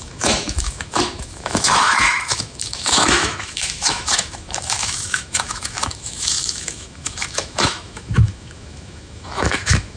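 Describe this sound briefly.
Hands squeezing and working sticky slime and soft clay: irregular sticky crackles, pops and squelches.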